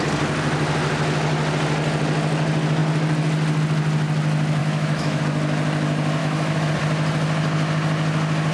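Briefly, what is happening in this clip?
1964 Ford 4000 tractor's carbureted petrol engine starting from cold on a little choke.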